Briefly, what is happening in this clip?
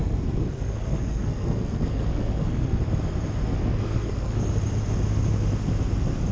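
BMW touring motorcycle riding at steady road speed: wind rushing over the microphone, with a steady low engine hum underneath.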